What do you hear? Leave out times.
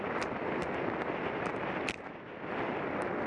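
Wind rushing over the microphone of a camera mounted on a racing bicycle at speed.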